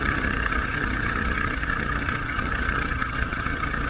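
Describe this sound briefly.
Single-cylinder four-stroke clone kart engine running hard as the kart laps.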